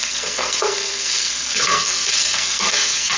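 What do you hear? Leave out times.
Broccolini sizzling in hot olive oil in a nonstick sauté pan, with a spatula scraping and knocking against the pan at irregular moments as the stalks are tossed.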